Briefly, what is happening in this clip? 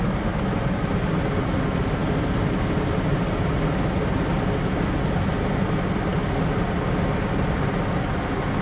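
Furnace blower motor running steadily on fan-only, a dense low hum with air rush. The motor in this 1980s furnace is still shaking on its mount. A few faint light ticks sound over it.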